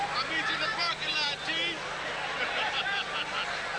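Boxing arena crowd noise with voices shouting out, once in the first two seconds and again about three seconds in.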